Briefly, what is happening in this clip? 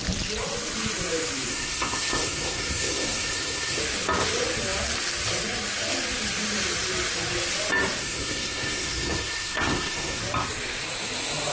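Onions and sliced mushrooms sizzling in hot oil in a frying pan while being stirred with a wooden spoon.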